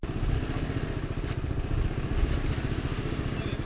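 Small motor scooter engines running, a continuous low rumble.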